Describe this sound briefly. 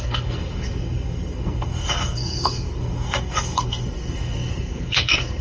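Sharp clicks and light knocks of reloading gear being handled on a bench: brass cartridge cases, a plastic powder funnel and a powder measure. About six in all.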